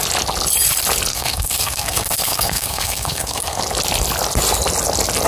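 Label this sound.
frying pan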